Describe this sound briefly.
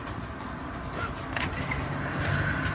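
Paper pages and card inserts of a ring-bound junk journal being turned and handled: soft rustling with a few faint light taps, fairly quiet.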